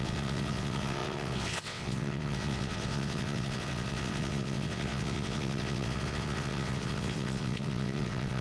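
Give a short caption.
A car engine runs steadily at low speed while its tyre rolls over and crushes plastic water bottles fitted with balloons and other objects. A few sharp cracks stand out now and then.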